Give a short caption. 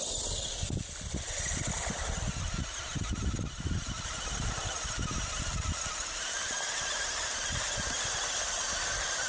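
Tamiya Clodbuster RC monster truck's twin electric motors and gearboxes whining as it drives through mud and water.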